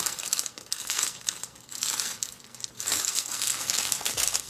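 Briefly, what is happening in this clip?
A cardboard parcel being opened and unpacked by hand. First come scattered clicks and knocks of handling.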